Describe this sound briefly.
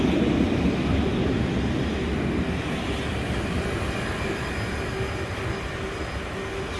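An Alstom Citadis tram running on street track.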